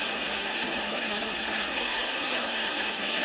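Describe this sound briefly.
Mini lathe running steadily under load, a constant whirring with a steady gear whine, as a parting blade in a spring tool holder cuts into a 1-1/4 inch 1018 steel rod.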